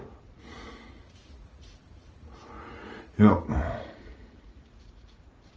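Mostly quiet, with a man saying one short word, "yep", about three and a half seconds in, and only faint soft noises around it.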